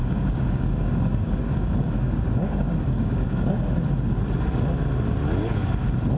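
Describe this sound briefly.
Race motorcycle engines idling on the grid, picked up close by an onboard camera, with engines blipped now and then in short rises and falls of pitch.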